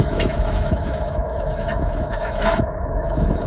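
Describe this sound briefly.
Yanmar compact diesel tractor idling steadily, with a few light metallic clicks and knocks from the box blade's scarifier shanks and pins being handled.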